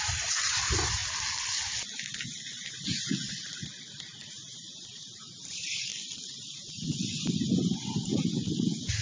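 Battered fish pieces dropped into hot oil in a small camping pan, sizzling loudly as they go in. The sizzle then settles to a quieter, steady fry.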